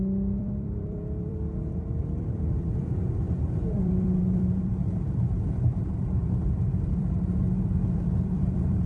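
A car's engine heard from inside the cabin at highway speed over steady road rumble. The engine note climbs slowly, drops suddenly at a gear change about three and a half seconds in, and then holds steady.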